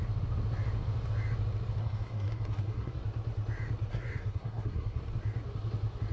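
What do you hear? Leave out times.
Motorcycle engine running steadily under way, heard from the rider's seat.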